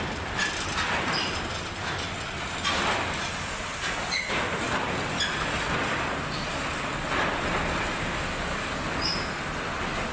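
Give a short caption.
Coach bus engine running as the bus rolls slowly onto a ferry's steel loading ramp, with a steady rumble of vehicle noise and scattered light clanks.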